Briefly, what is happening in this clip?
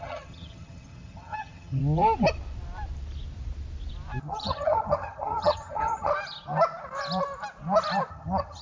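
Flock of Canada geese honking.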